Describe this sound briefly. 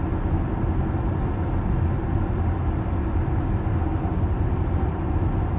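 Steady low road and tyre rumble heard inside the cabin of an electric Tesla Model S cruising at highway speed, about 60 mph.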